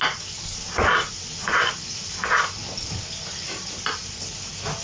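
Kitchen knife slicing cherry tomatoes on a wooden cutting board: about eight short, separate cuts, each ending in a soft knock of the blade on the board, roughly one every half second to a second.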